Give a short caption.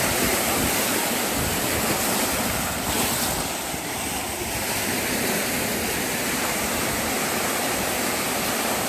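Sea waves breaking and washing in among the boulders of a rock sea wall, a steady rushing surf, with wind rumbling on the microphone.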